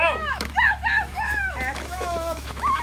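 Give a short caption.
Children's high-pitched voices calling out and chattering, with a steady low hum underneath.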